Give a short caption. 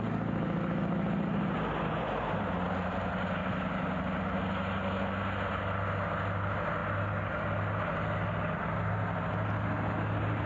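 Scania R500's V8 diesel engine pulling away and accelerating, its pitch rising and falling again through several gear changes.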